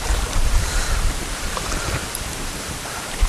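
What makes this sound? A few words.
fish splashing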